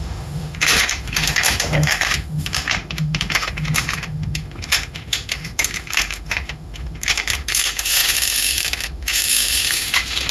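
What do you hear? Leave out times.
Die-cast metal toy cars handled at close range: a run of small clicks and taps as their opening doors are snapped open and shut and the cars clink against each other.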